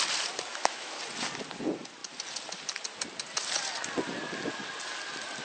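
Sporadic crackling and rustling of dry leaves and twigs, with a sharp snap about half a second in and a quick run of small clicks a little after halfway.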